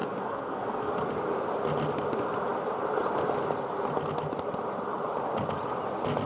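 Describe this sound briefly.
Miniature 7.5-inch-gauge ride-on train running along its track: a steady rolling rumble and rattle of wheels on rails, with a few faint clicks.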